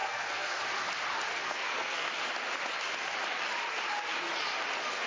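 Audience applauding at the end of an acrobatic rock and roll routine: steady, dense clapping.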